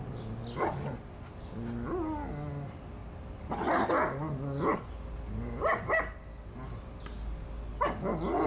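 Dogs barking and yipping in short bursts, with a short falling call about two seconds in. The loudest bursts come around the middle and near the end.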